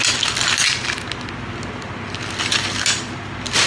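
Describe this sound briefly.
Plastic packaging being handled.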